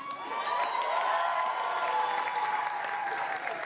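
A small group cheering and clapping, with a long held shout that slowly falls in pitch.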